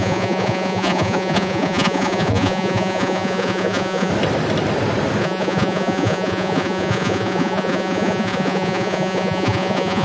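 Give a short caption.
Steady hiss of light rain falling on leaves.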